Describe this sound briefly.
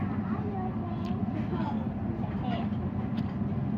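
Busy noodle-shop din: background chatter of other people over a steady low hum of street traffic, with a few sharp clinks of chopsticks against the bowl.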